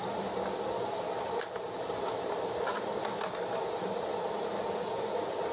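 Steady background hum with a few sharp plastic clicks from hands working at the underside of a laptop's case: one about one and a half seconds in, a quick pair a little past three seconds, and one near the end.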